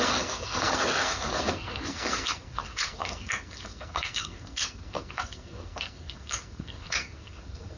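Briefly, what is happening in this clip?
Close-miked mouth sounds of someone eating soft fettuccine Alfredo: quiet chewing with wet smacks and clicks at an irregular pace.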